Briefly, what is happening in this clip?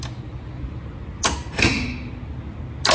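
TEAC A-4070G reel-to-reel tape deck worked by hand.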